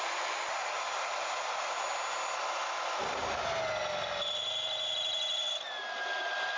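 Drill press running, its bit cutting into a steel piece to enlarge a pilot hole. A high steady squeal from the cut comes in about four seconds in and drops lower about a second later.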